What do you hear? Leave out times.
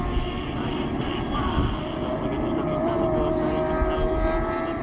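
Superstock race motorcycles at full speed, passing one after another.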